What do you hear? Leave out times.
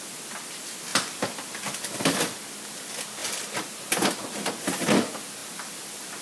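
Scattered light knocks and clicks of things being handled and put away, irregularly spaced.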